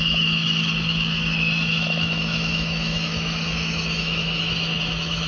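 An HO scale Walthers PROTO EMD GP7's DCC sound decoder plays its diesel engine sound through the model's small onboard speaker while the locomotive rolls along the track: a steady low hum under a steady high hiss.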